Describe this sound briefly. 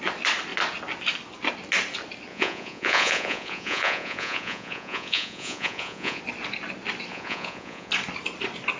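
Close-up eating sounds: a metal fork clicking and scraping in an aluminum foil pan of meat and rice, with chewing between bites.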